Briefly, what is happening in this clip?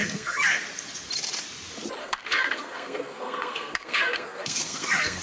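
Hand claps in front of the stone stairway of the Kukulcán pyramid, answered by its chirped echo. There are a few sharp claps.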